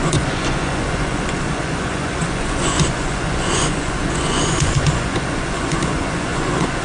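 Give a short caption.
A wooden pencil being sharpened by hand with a knife blade: short, crisp cutting clicks as wood shavings are sliced off, with faint scraping in between.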